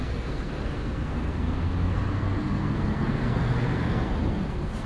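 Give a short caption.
Road traffic.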